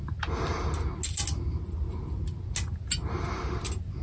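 Handling of a wind spinner's plastic blades and small metal hardware: a few sharp clicks, two close together just after a second in and another near three seconds, with soft breaths between.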